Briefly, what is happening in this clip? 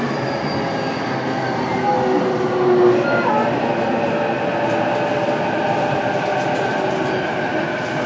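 Running noise inside a JR East E233-series electric train's motor car between stations.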